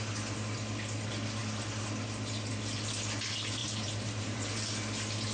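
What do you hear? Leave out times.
Water running from a kitchen faucet into the sink while the sink is rinsed out, with scattered small splashes and knocks. A steady low hum runs underneath throughout.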